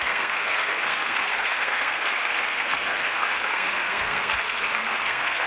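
An audience applauding, with dense, steady clapping.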